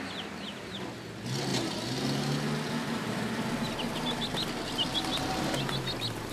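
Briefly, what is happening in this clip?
Sparrows chirping in quick high runs.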